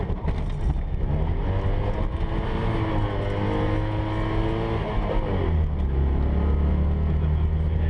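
Citroën 2CV AZAM6's air-cooled flat-twin engine pulling hard under way, heard with the car's rattles and road noise. The engine note climbs, holds, then drops sharply about five seconds in and settles at a lower, steady pitch.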